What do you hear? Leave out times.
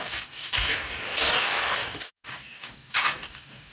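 Small metal shovel scraping and scooping through wet, gravelly concrete, spreading it out, with many short, irregular scrapes and clinks of the blade against stones.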